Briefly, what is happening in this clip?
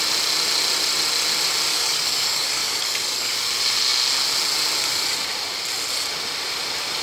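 Land Rover engine running as it drives along a woodland track, its pitch shifting a little with the throttle, over a steady high hiss.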